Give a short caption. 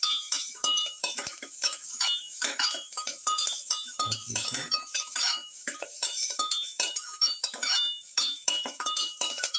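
Perforated metal spatula stirring and scraping curry leaves, onions and tomato around a pan.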